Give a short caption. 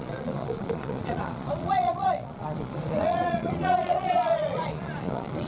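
Men calling out repeatedly, their voices rising and falling, over the steady low running of a Hino truck's diesel engine labouring on a steep uphill hairpin.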